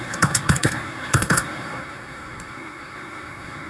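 Typing on a computer keyboard: a quick run of keystrokes in the first second and a half, then nothing more.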